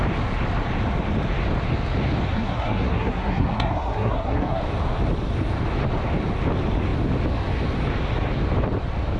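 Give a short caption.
Wind buffeting a camera microphone on a road bike riding fast into strong wind: a steady, heavy rush with a deep rumble.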